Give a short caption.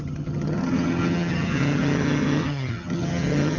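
Mitsubishi TL23 brush cutter's 23cc two-stroke engine idling.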